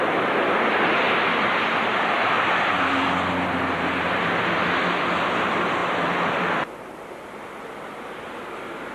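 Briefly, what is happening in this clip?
Loud, steady vehicle and rail running noise in traffic.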